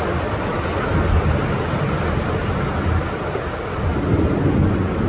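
Heavy rain pouring steadily onto tiled roofs, with a low rumble of thunder underneath that swells about four and a half seconds in.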